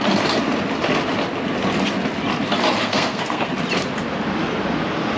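Hard little wheels of a small trolley rattling and clattering steadily as it is pushed over pavement.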